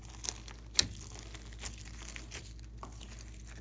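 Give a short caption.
Hands squishing and kneading glossy slime loaded with sequins, glitter and foam beads.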